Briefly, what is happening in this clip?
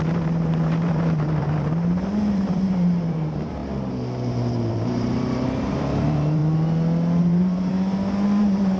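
Classic Formula Ford's 1600 cc Ford Kent four-cylinder engine at racing speed, heard from on board: the engine note climbs through the gears and falls back at each shift, with quick rises and drops at several points.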